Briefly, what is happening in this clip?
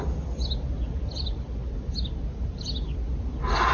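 A man breathing out hard with each pull-up on a suspension sling trainer.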